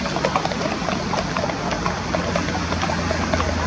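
A motor's steady low hum, growing louder near the end, over outdoor noise scattered with many small ticks and splashes.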